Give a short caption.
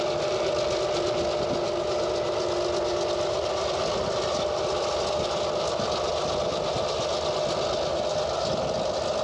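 Diesel locomotive of an ore train running, a loud steady engine rumble with a constant whine over it.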